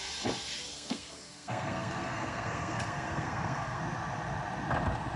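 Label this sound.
car air conditioner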